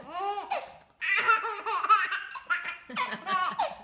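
A baby laughing hard in repeated high-pitched bursts, with a brief pause about a second in.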